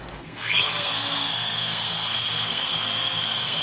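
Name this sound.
router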